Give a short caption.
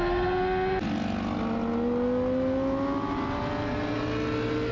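Sport bike engine at track speed, recorded onboard with wind noise.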